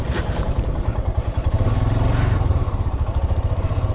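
Motorcycle engine running at low speed, heard from the rider's seat: an even, rapid low pulsing from the exhaust, which swells a little in the middle.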